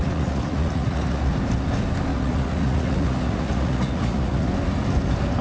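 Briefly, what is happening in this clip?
Galloping Goose #7 rail motor car running along the track, its engine and wheels on the rails making a steady low rumble.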